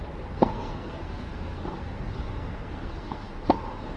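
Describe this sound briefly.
Tennis rally.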